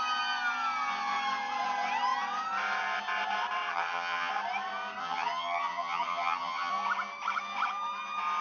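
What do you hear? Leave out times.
Sirens of several fire trucks and emergency vehicles sounding together: slow rising-and-falling wails overlapped by many fast yelps.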